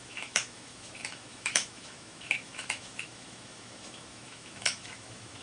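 Orange-and-white kitten eating from a bowl: several sharp, irregular crunches and clicks in small clusters.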